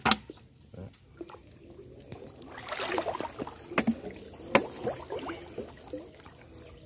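Water splashing as a fishing net with fish caught in it is worked, with a few sharp knocks near the start and about four and a half seconds in, and a longer stretch of splashing about two and a half seconds in.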